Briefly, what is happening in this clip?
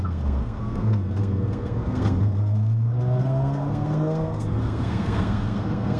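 Race car engine heard from inside its stripped cabin, running hard on track.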